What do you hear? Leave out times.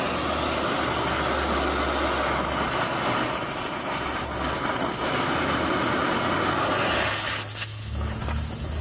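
Electric arc welding on car bodywork: a steady hissing crackle.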